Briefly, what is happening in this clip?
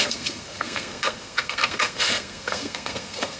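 Screws being worked out of the sides of an aluminium Mac Pro optical drive caddy: scattered sharp metallic clicks and ticks.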